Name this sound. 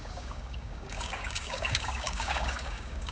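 shellfish handling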